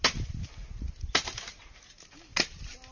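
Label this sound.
knocks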